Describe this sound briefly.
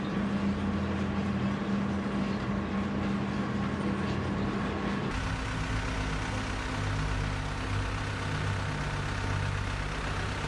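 Heavy underground mining machinery running with a loud, steady drone.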